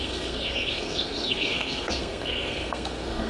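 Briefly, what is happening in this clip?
Cattle mooing.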